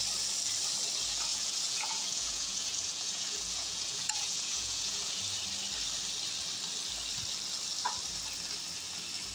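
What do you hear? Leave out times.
Hot ghee sizzling as boiled corn kernels are tipped into the kadhai, the sizzle slowly dying down as the pan cools under the added corn. A few light clicks sound along the way.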